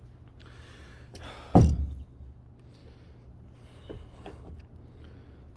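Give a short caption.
Repeated sledgehammer blows smashing an old plastic coffee maker on wooden floorboards.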